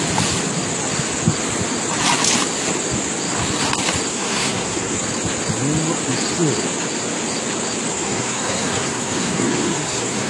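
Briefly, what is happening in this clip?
Insects chirring steadily in the grass, a continuous high buzz.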